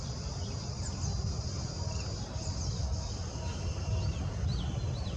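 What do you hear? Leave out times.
Outdoor bird chorus: many small birds chirping and calling.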